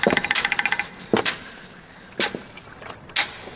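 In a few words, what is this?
chains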